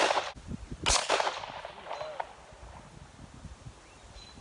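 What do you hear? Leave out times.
Three rifle shots.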